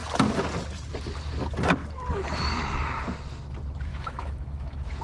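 A dog splashing through shallow water beside a small jon boat, with two sharp knocks against the boat and a rushing of water around the middle, over a steady low hum.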